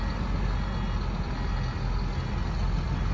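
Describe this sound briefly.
Heavy diesel earthmoving machinery running under load, a steady low engine drone.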